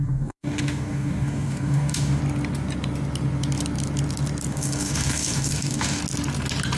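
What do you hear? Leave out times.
A knife blade cutting and shaving dry bars of soap, scraping and crumbling through them with scattered sharp little snaps, over a steady low hum.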